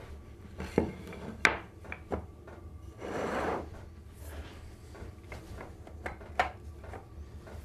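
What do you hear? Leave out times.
Cut hardwood end-grain blocks being set down and shuffled into rows on a wooden workbench.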